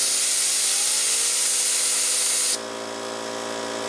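Compressed air hissing loudly onto a fidget spinner, spinning it up to high speed. The air cuts off suddenly about three seconds in, leaving the spinner's ball bearing whining steadily on its own, a bearing that is starting to wear out.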